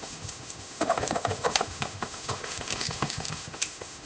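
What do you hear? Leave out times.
Paper napkin rubbed and pressed by hand over a smartphone's freshly glued glass display: dense scratchy rubbing strokes, with a low steady hum underneath. The pressing seats the new display module flat on its adhesive.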